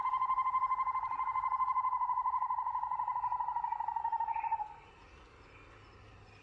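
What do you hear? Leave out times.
Cicada calling.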